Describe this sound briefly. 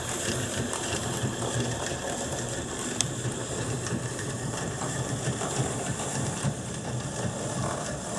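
Brass HO-scale model steam locomotive (a JNR C62 4-6-4) running along the track: a steady whir of its motor and gear drive with fast, continuous clicking of the mechanism and wheels.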